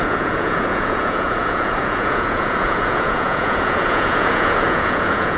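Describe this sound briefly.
Sea surf washing in over shallow sand.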